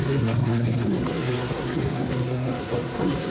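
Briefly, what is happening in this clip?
Onion and ginger-garlic paste sizzling in hot oil in a metal pot while a spatula stirs and scrapes round it.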